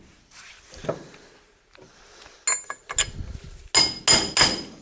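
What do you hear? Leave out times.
Hammer striking a punch to knock the inner races out of an old rear wheel bearing in a brake drum. Irregular metal-on-metal blows, some in quick runs, several leaving a short metallic ring.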